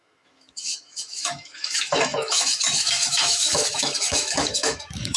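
A spoon stirring a thin, watery spice batter in a bowl, clinking and scraping against the bowl in quick, irregular strokes. It starts about half a second in.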